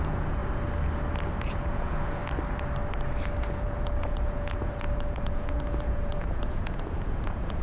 Schloßplatz, Berlin, Germany - walking, night
walk along almost empty streets with new building - future castle - growing on the left side, crossing the bridge, earrings and microphone wires have their own ways
Sonopoetic paths Berlin